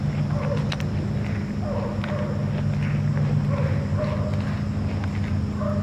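Soft, irregular footsteps on grass over a low steady hum, with a single sharp click about a second in.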